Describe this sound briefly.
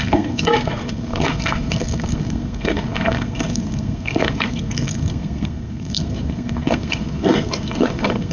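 Close-miked mouth sounds of a person eating steamed sea bass: steady chewing with wet smacks and many small clicks.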